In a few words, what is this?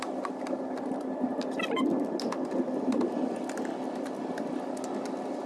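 screwdriver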